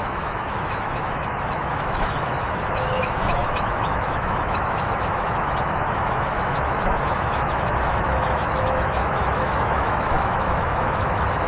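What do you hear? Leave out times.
Small birds chirping and twittering over a steady outdoor hiss, with a handful of brief bumps scattered through.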